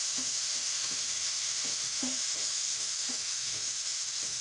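Chopped tomatoes frying in hot butter with sliced onions in a non-stick frying pan over a medium-to-high flame, making a steady, loud sizzle as their juice hits the fat. A spatula stirs them, scraping and knocking lightly against the pan several times.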